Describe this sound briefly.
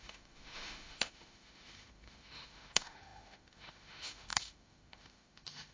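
Dry sticks snapped by hand for kindling.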